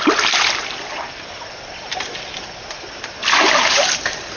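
Two brief bursts of water splashing, about three seconds apart.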